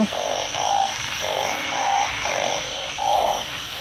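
Chorus of calling narrow-mouthed frogs (Thai 'ung', burrowing frogs that come out to breed after rain): a run of repeated call notes, each about half a second long, about six in four seconds, over a steady high hiss.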